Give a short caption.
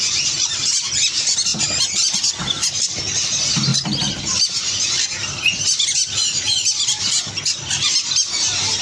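A flock of green-cheeked conures, adults and young together, squealing and chattering in a shrill, continuous chorus.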